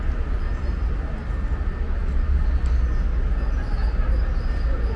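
City street traffic: a steady low rumble of vehicles on the avenue, with faint engine tones shifting near the end.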